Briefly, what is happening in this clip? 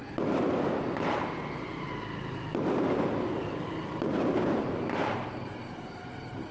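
A 25 mm 'Tequila Sunrise' consumer firework cake (16 shots) firing shot after shot.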